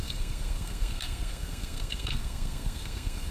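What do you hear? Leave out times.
Hands working a hard drive loose from its bay inside an opened iMac: scattered small clicks and rubbing of metal and plastic parts over a low handling rumble.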